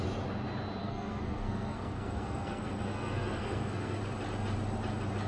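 Schindler 5000 machine-room-less lift car setting off and travelling down, a steady low hum and rumble of the car in motion. A short low tone sounds at the very start.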